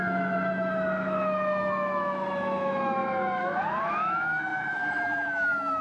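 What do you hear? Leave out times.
Emergency vehicle sirens on responding police and fire vehicles. First several overlapping wails rise and fall.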